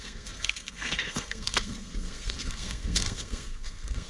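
Irregular rustling, clicks and shuffling footsteps of boots in wet mud and dry grass, over a low rumble.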